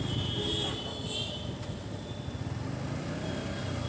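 Yamaha MT-15's single-cylinder engine running at low speed through street traffic, with a brief high-pitched tone about a second in.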